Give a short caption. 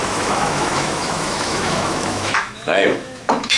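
Street ambience: a steady, noisy hiss with indistinct voices.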